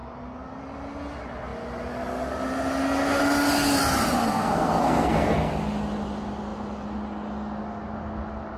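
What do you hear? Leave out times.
2011 Yamaha XJ6S Diversion motorcycle riding past, its 600 cc inline-four engine getting louder and climbing in pitch as it approaches.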